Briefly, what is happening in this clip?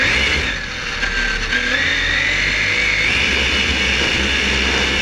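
Onboard sound of a Kyosho MP9e TKI3 electric 1/8 buggy at speed.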